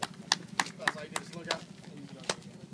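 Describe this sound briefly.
Several people in boots walking on asphalt.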